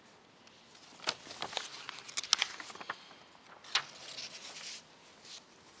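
Sheets of paper rustling and being shuffled at a lectern microphone. Several sharp clicks and knocks come between about a half and three and a half seconds in, then quieter rustling.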